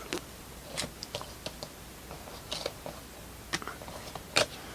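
Trading cards being handled and sorted by hand: quiet, irregular taps, clicks and short slides of card stock against card.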